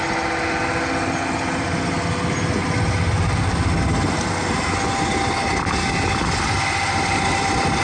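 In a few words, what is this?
diesel engine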